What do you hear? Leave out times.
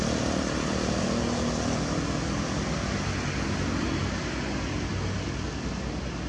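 Heavy diesel trucks running on a road, a steady engine drone with traffic noise.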